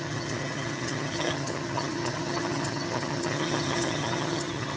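Logan metal lathe running, its round-nose tool taking a hand-fed cut across the head of a soft steel bolt held in the three-jaw chuck. It makes a steady machine hum with the scrape of the cut and a few faint ticks.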